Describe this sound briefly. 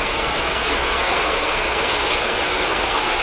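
Steady rush of running river water, even and unbroken.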